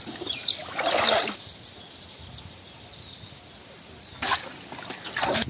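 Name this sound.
water splash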